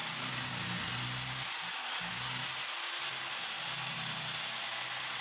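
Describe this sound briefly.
Handheld power tool running continuously as its bit carves into a pumpkin.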